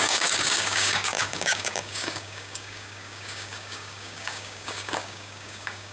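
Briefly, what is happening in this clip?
Paper rustling and crinkling as a paper craft fish is handled while string is threaded through it and knotted, with scattered light taps.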